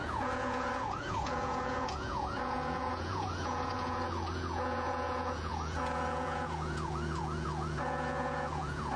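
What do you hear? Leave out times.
Fire engine's siren, heard from inside the cab, sounding in a fast, repeated rising-and-falling yelp.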